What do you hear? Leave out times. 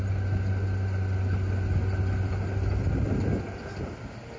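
Dump truck engine running.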